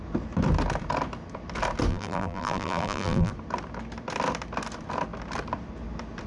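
A string of irregular sharp clicks and knocks with light rustling, the handling of the emptied vacuum cleaner's dust bin and parts while the vacuum motor is off.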